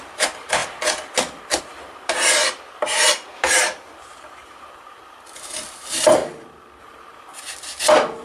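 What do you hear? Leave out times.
Chef's knife dicing tomato on a plastic cutting board.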